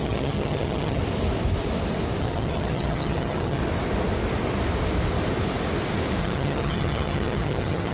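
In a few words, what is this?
waterfall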